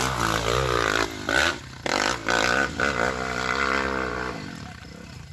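Dirt bike engine revving hard on a steep hill climb, its pitch rising and falling with the throttle and breaking off briefly a few times, then fading away about four seconds in.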